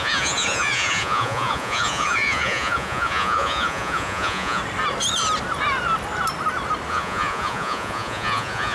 Afurada, Vila Nova de Gaia, Portugal - Estuario do Douro
Estuario do Douro. Mapa Sonoro do Rio Douro. Douros estuary. Douro River Sound Map.